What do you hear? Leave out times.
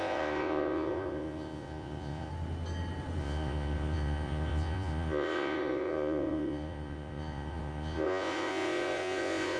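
Pan Am freight locomotive's air horn blowing a series of blasts for a street grade crossing.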